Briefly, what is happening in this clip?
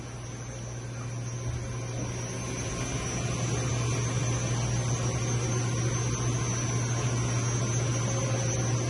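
A steady low hum with a thin, faint high-pitched whine above it.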